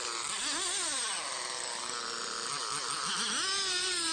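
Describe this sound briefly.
Two-stroke chainsaw running at full throttle while cutting deep into a large tree trunk. Its pitch sags and recovers several times as the chain bites into the wood.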